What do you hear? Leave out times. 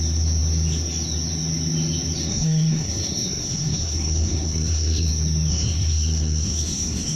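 Insects chirring in one steady, unbroken high-pitched drone.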